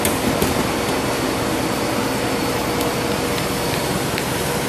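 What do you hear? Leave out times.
Steady hum of running machinery with a constant tone held under it, broken by a few light clicks and taps.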